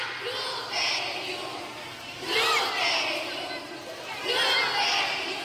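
A group of children shouting a cheer together in repeated loud bursts, with quieter crowd noise between the shouts.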